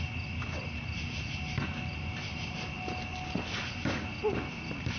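A basketball bouncing on an outdoor court: one sharp knock about two seconds in, then a cluster of bounces from three and a half to five seconds in, the loudest just after four seconds. Crickets trill steadily throughout.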